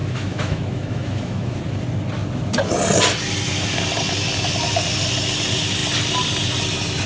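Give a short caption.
Costa Express self-serve coffee machine making a drink.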